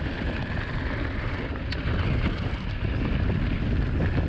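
Wind rushing over the microphone and a mountain bike's tyres rumbling over a rough, rooty trail on a fast descent, with a sharp knock from the bike about two seconds in.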